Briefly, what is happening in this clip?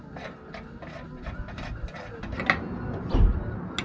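Irregular metallic clicks and taps as the centre fastening of a KamAZ truck's air filter end cover is worked by hand.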